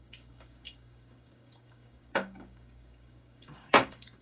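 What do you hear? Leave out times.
Beer poured from a bottle into a glass, with small clinks and ticks of glassware and tableware over a steady low hum.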